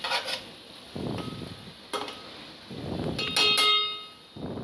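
A metal spoon stirring frying vegetables in a metal pot: several short scraping strokes, and a ringing clang about two-thirds of the way through as it knocks against the pot.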